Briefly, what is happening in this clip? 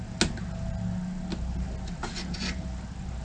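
Light clicks and ticks of pliers and a thin steel pin against the wooden hull planking as a pin is pushed through a plank into the frame of a model ship; a few sharp, separate clicks.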